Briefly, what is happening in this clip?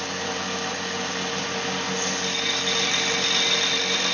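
Belt sander running, its belt grinding the ends of M2 socket screws to shorten them.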